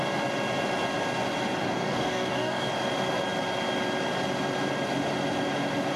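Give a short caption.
Fire department aerial ladder truck's engine and hydraulic pump running to work the raised ladder: a steady mechanical hum with several steady whining tones above it, unchanging throughout.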